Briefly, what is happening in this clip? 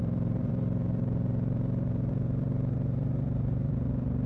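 Triumph Bobber's 1200 cc parallel-twin engine running steadily as the motorcycle rides along at a constant speed, its exhaust a low, even drone.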